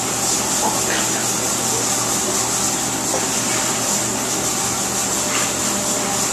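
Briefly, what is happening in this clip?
Axe body spray aerosol can hissing in one long, steady spray, held down without a break while it is sprayed over the body.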